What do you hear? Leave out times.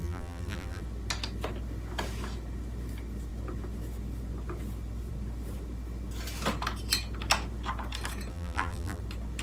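Scattered small clicks and taps of plastic and metal parts being handled as the carburetor and intake are fitted back onto a Husqvarna 246 chainsaw, coming in short clusters over a faint low hum.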